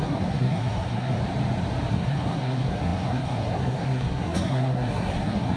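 Steady low roar and hum of a glassblowing hot shop's furnaces and blowers running.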